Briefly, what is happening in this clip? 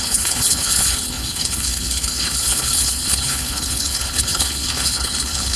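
Stick welding arc running steadily without a break as a 5/32-inch Lincoln Excalibur 7018 electrode burns in an overhead weld on galvanized steel at about 157 amps.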